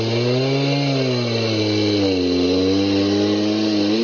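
Two-stroke chainsaw in a homemade portable chainsaw mill, running at high revs while ripping a log lengthwise. The engine note wavers up and down as the cut loads it, with a brief dip near the end.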